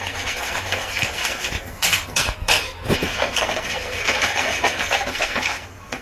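Metal spoon stirring and beating creamed butter and egg in a plastic bowl, scraping against the sides, with a few sharp knocks against the bowl about one and a half to three seconds in.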